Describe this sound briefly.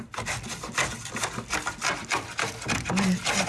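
A small brush scrubbing and scraping caked grease off an oven's door and frame in quick, irregular strokes.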